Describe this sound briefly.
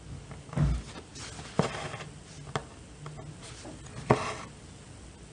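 Embroidery thread being drawn through cross-stitch fabric with a needle.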